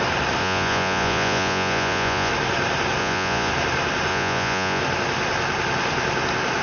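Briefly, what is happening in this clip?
Heavy vehicle engine idling steadily, most likely a fire truck's engine.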